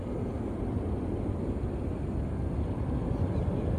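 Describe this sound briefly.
Jet airliner passing.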